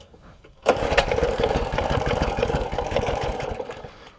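A Coleman mini bike's small single-cylinder engine catches suddenly about a second in, runs for about three seconds and fades out as it dies. It is a hard start on an engine that the rider suspects flooded after lying on its side.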